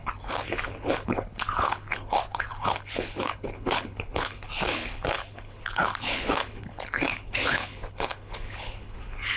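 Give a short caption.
Close-miked crunching and chewing of a mouthful of crispy fried chili pieces and seeds (fried perilla, flax and pumpkin seeds), a dense, unbroken run of crisp crackles.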